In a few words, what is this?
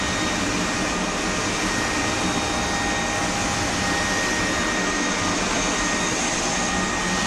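paint sprayer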